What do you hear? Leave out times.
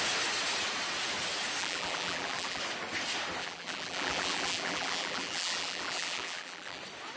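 A house and its contents rattling and clattering in violent earthquake shaking: a loud, continuous jangling clatter of shelves, windows and objects, with repeated knocks throughout.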